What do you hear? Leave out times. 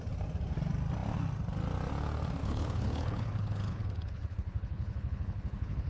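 An all-terrain vehicle's engine running steadily under way on a snow ride.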